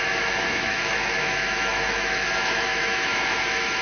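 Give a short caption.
A steady electrical buzz made of several held tones over a constant hiss, with a few faint ticks.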